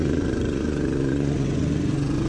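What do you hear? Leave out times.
Small ATV engine running under way, its pitch rising and falling with the throttle.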